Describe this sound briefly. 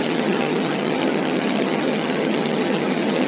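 Steady rushing of flowing river water, an even roar that does not change.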